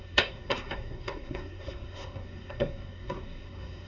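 A candle-wax pouring pitcher and the steel pot it sits in being handled while a wick is dipped into the melted wax: about six separate sharp clicks and knocks, spread over a few seconds.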